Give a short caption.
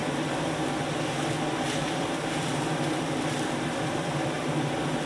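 Steady roar and hum of a commercial gas wok range and kitchen extraction, with water boiling in a wok.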